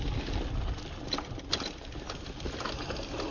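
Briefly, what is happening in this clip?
Mountain bike riding over a loose dirt and sand trail: continuous tyre and drivetrain noise with a low rumble, and a few sharp knocks and rattles from bumps along the way.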